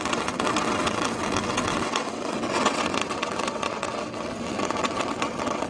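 Bandsaw cutting through a sheet of two-way mirrored acrylic: a steady motor hum under the continuous noise of the blade working through the plastic.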